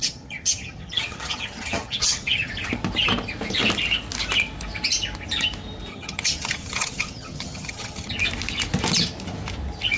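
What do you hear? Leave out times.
Plastic chocolate-bar wrappers crinkling and rustling in the hands, in irregular bursts of crackle as the bars are handled and torn open.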